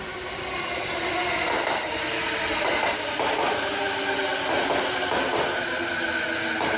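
JR E233-8000 series electric train with a Mitsubishi IGBT-VVVF inverter pulling into a station: the inverter and traction motor whine in several tones that slowly fall in pitch as it brakes. From about one and a half seconds in, the wheels clack over a rail joint, mostly in pairs of beats as each bogie passes, and the train grows louder as it draws near.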